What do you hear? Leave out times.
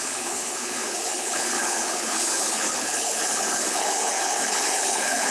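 LNER B12 4-6-0 steam locomotive running slowly past with a steady hiss of steam.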